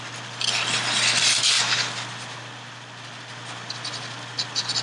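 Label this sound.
pen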